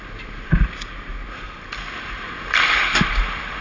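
Ice-hockey player's gear on the players' bench: a single dull knock a little under a second in, then a short scraping rustle around three seconds in, over quiet ice-rink background.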